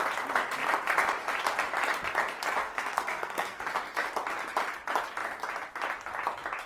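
Audience applauding, a dense patter of many hands clapping that thins somewhat in the last couple of seconds.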